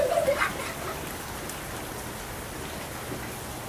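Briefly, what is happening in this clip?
Steady patter of heavy, wet snow falling and dripping onto leaves, cars and wet pavement. A few brief voices call out over it.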